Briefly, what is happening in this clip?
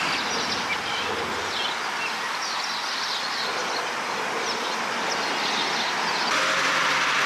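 Outdoor ambience.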